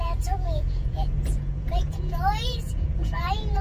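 Steady low rumble of a car driving, heard from inside the cabin, with a young child's high-pitched voice in short bursts of talk or laughter.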